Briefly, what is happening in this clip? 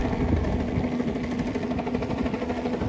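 Steady low mechanical rumble with a steady hum, like an engine running.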